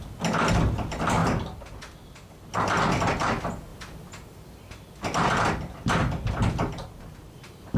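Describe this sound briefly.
Barn door being banged repeatedly.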